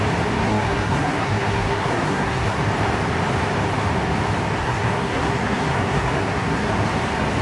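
Charcoal briquette extruding machine and its conveyor belt running: a steady mechanical drone with a faint hum.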